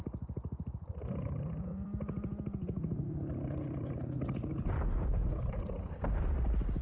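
A giant cat creature's deep, rattling growl, a fast pulsing rumble with a low droning tone that rises and falls under it. Two heavy low booms follow, about four and a half and six seconds in.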